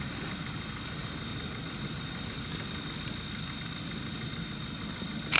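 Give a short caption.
An African elephant herd moving and feeding through dry bush: irregular snapping, rustling and crunching over a low hum.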